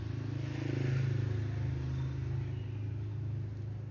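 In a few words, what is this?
vehicle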